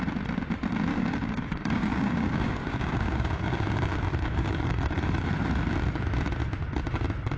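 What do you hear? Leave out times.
A fireworks barrage: shells bursting in quick, unbroken succession, with booms and crackle running together into a continuous rumble.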